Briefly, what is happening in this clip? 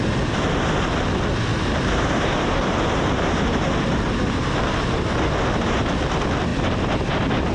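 Steady wind rushing over the microphone of a moving motorcycle, with the engine running underneath.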